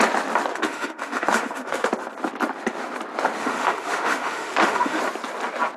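Nylon rain cover of a backpack tackle bag rustling as it is pulled over the bag and wrapped around it, with scattered sharp clicks and taps throughout.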